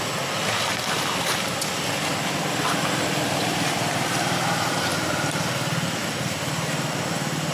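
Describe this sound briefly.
Steady outdoor background noise: a low, even hum and hiss with a few faint clicks and rustles.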